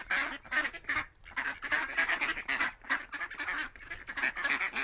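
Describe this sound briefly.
A flock of mallards quacking in a rapid, dense, overlapping chatter.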